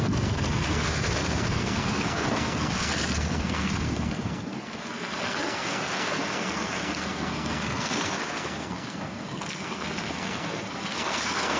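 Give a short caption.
High-speed passenger ferry passing close offshore.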